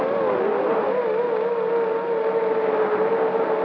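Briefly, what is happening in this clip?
FPV quadcopter's motors and propellers whining steadily, heard from its onboard camera.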